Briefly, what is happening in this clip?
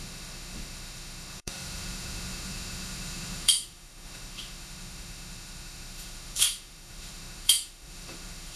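Steady low hum.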